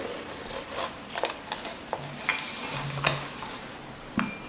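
A metal singing bowl being handled, giving a few light clinks and taps, several followed by a short high metallic ring.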